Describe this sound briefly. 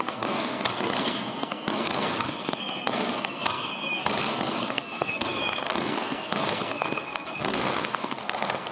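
Fireworks display.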